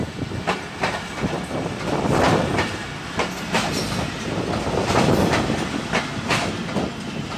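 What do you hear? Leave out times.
A Pakistan Railways diesel locomotive passing close by at low speed with a steady engine hum.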